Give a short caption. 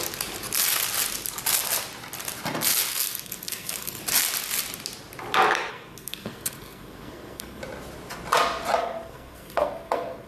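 Clear plastic packaging bag crinkling and crackling in an irregular run as it is handled and opened.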